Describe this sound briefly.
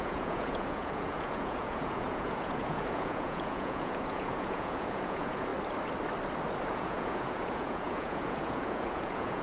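Shallow river running fast over rocks.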